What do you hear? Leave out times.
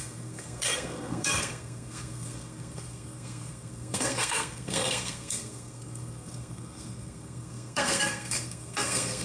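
A metal utensil scraping and clinking in a cast-iron skillet and against spaghetti squash shells, in irregular strokes with a few sharper clinks, as squash is scraped out and stirred into the pan. A steady low hum runs underneath.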